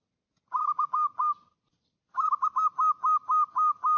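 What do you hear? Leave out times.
Zebra dove (perkutut) calling.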